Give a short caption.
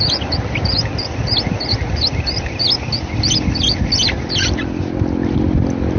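A spinning reel being cranked to bring a fish up.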